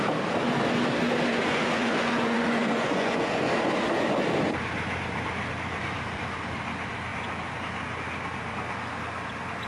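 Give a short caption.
Passenger cars behind steam locomotive Union Pacific 3985 rolling past at speed, a loud steady clatter of wheels on rail. The locomotive's chime whistle sounds from up ahead in several separate blasts.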